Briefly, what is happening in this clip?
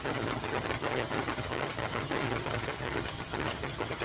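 Rain pattering on the roof and windows of a Toyota 4Runner, heard from inside the vehicle: a steady hiss full of small drop ticks. A faint low hum runs steadily underneath.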